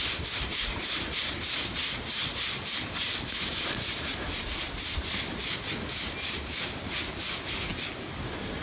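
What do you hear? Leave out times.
A hand scratching a deer's fur.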